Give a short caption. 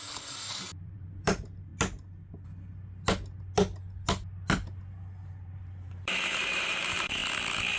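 Hand metalworking on a steel frame.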